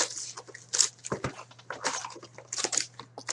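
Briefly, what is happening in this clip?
Foil trading-card packs crinkling and being torn open, with a cardboard card box handled and cards sliding, as irregular rustles with a few sharp clicks. A low steady hum runs underneath.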